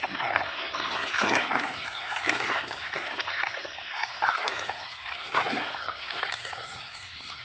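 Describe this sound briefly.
Shallow water sloshing and splashing, with many small irregular splashes and ticks.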